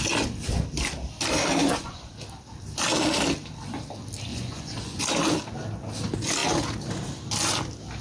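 Hand-milking a cow into a plastic bucket: short spurts of milk squirting into the foamy milk already in it, roughly once a second at uneven spacing.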